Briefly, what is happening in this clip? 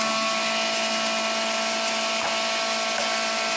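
Electric centrifugal juicer running steadily with a high motor whine as its spinning cutter grinds fruit and vegetables pushed down the feed chute, with scattered sharp clicks and knocks.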